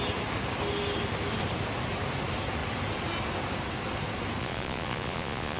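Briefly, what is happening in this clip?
Heavy rain pouring down onto a waterlogged road: a steady, even hiss of the downpour.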